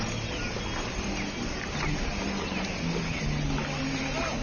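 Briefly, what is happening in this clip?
A young cow eating ripe plantain peels off the ground: faint chewing with an occasional crunch, and a faint low drone that comes and goes.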